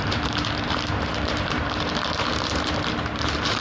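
Thin clear plastic packaging crinkling as it is handled and unwrapped, a dense, irregular run of small crackles.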